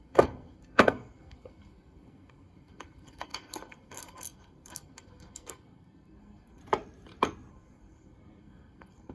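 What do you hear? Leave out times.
Metal gears, shafts and spanners clinking and clicking against an open Demak 90 motorcycle crankcase as the parts are handled. Scattered light clicks.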